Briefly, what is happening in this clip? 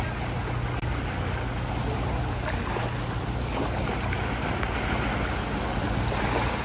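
An engine running steadily, a low even hum under a constant rushing wash of noise.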